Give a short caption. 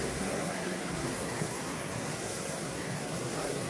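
Steady background noise of a busy exhibition hall: an even hum and hiss with no distinct sound events standing out.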